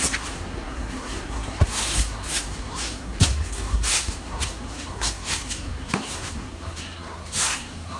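Handling noises: scattered rustling and shuffling with a few sharp knocks, the hardest about three seconds in, as a heavy gnarled tree trunk is moved about and set down on a tile floor.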